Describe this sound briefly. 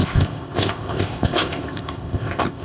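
Hands pressing, folding and kneading clear slime mixed with glitter and crushed makeup.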